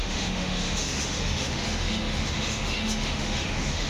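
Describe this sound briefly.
Many small caged birds chirping and twittering together over a steady low rumble of street traffic and market noise.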